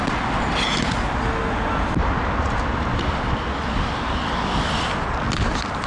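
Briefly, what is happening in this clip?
Aggressive inline skates knocking on the concrete and metal coping of a skatepark ramp: several sharp knocks.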